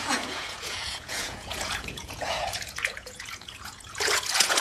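Water trickling and splashing unevenly, growing louder and fuller about four seconds in.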